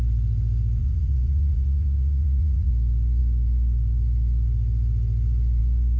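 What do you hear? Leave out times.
BMW E92 M3's S65 V8, fitted with an ESS supercharger, idling steadily: an even low rumble.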